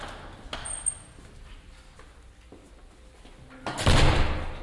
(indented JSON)
{
  "title": "Bibliothek des Zentrums für Antisemitismusforschung @ TU Berlin - Enter Bib des Zentrums für Antisemitismusforschung",
  "date": "2022-03-09 13:20:00",
  "latitude": "52.51",
  "longitude": "13.32",
  "altitude": "40",
  "timezone": "Europe/Berlin"
}